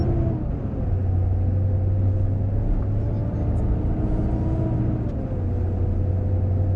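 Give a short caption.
Motor vehicle engine running under a heavy low rumble, its pitch rising and falling several times with changing revs.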